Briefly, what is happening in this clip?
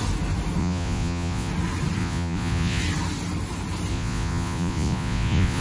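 Water spraying from a self-serve dog-wash hose.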